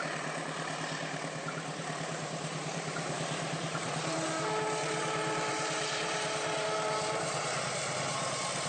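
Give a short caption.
Diesel-electric locomotive hauling a long passenger train up a steep grade, its engine hum working hard and growing louder as it approaches.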